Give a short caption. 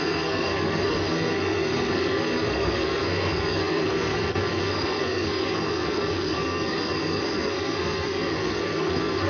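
Space Shuttle solid rocket booster firing in ascent, heard through a camera mounted on the booster itself: a loud, steady, unbroken rushing noise with a few faint steady tones running through it.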